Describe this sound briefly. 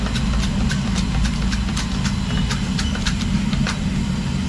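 A steady, low engine-like hum runs throughout.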